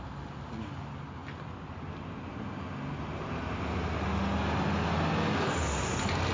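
Street traffic, with a TriMet city bus pulling past close by. Its engine grows louder from about halfway through, and there is a brief high hiss near the end.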